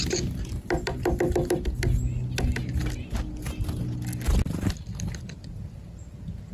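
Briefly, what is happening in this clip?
Black-capped chickadees and a tufted titmouse pecking at a seed cake on a plywood board: faint scattered taps and crunches.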